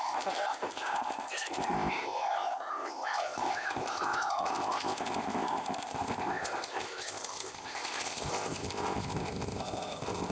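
Paintball markers firing in rapid strings of shots, with voices shouting across the field over the firing.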